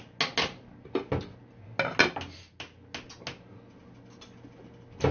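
A string of sharp ceramic clinks and clacks: a white soup spoon knocking against a ceramic clay pot of soup, and the pot's ceramic lid being set on.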